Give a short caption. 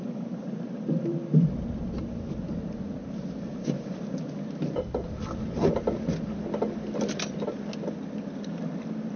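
A steady low engine hum.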